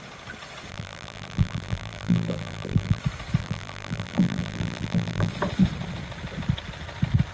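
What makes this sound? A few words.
thumps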